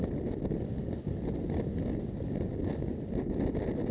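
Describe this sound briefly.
Steady low rumble of a car driving: road and engine noise heard from inside the cabin.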